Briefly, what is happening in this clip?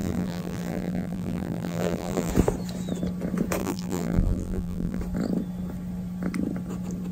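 Young kitten purring steadily while it is stroked.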